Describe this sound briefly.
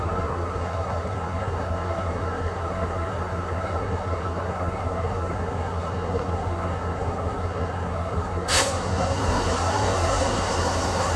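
SRT QSY-class diesel-electric locomotive idling at standstill: a steady low, pulsing engine hum with constant whining tones.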